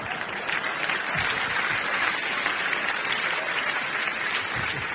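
Theatre audience applauding a stand-up comedian's joke: dense, steady clapping from a large crowd.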